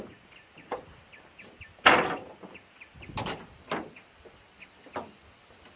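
Footsteps walking along a railway track, about one step a second, with one louder scuffing step about two seconds in.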